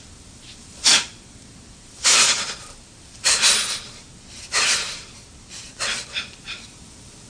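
Sharp, forceful breaths taken in time with Tensegrity movements: a series of short, noisy breaths about one a second, the last few fainter and shorter.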